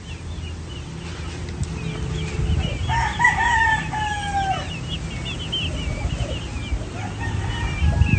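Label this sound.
rooster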